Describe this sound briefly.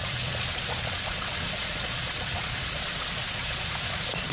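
Chicken pieces deep-frying in hot oil in an enameled cast-iron Dutch oven: a steady, even sizzle with a few light pops and knocks scattered through it.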